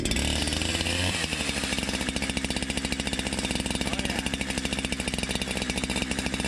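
Brand-new Holzfforma G372XP 71cc two-stroke chainsaw catching on its first start about a third of half a second in. It runs higher for about a second and a half, then settles into a steady, evenly pulsing idle while it warms up.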